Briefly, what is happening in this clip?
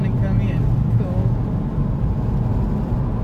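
Car engine and tyre and wind noise heard from inside the cabin while driving at speed around a racetrack, a steady drone whose engine note shifts in pitch now and then.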